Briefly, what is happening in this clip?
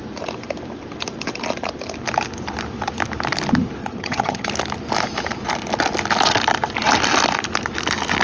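Clear plastic packaging crinkling as it is pulled open by hand around a toy launcher.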